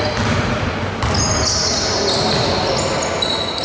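A basketball being dribbled on an indoor hardwood court during play, with short high squeaks of shoes on the floor.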